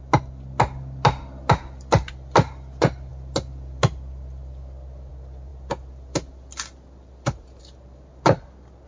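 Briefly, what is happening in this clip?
Chopping on wood with a hand tool: a few scattered strikes.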